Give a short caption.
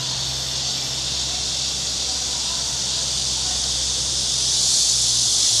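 Cicada singing.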